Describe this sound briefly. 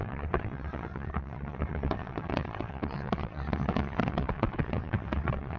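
Large fireworks display: aerial shells bursting in a continuous barrage of overlapping bangs and booms.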